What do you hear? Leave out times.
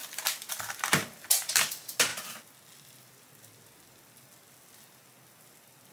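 Kitchen prep sounds: dishes and utensils knocking and clinking.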